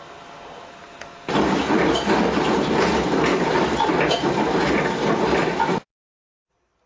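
Home-built coal feeder on a central-heating boiler starting up about a second in and running loudly, its rollers working coarse coal with a dense grinding crackle, then cutting off suddenly. A steady low hum comes before it.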